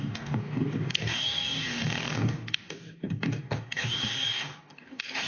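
Cordless screw gun driving terminal screws in several short runs, each spinning up in pitch and then holding for under a second, with brief pauses and clicks between runs.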